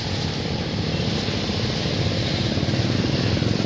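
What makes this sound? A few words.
street traffic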